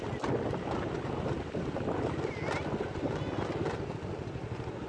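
Motor scooter engine running along under heavy wind noise on the microphone.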